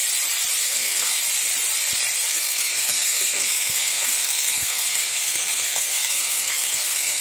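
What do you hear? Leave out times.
Coriander leaves sizzling in hot oil in a wok, a steady frying hiss, with a few faint clicks of a metal spatula against the pan.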